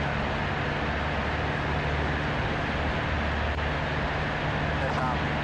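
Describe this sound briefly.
Cessna 152's four-cylinder Lycoming O-235 engine and propeller droning steadily in cruise flight, heard from inside the cockpit.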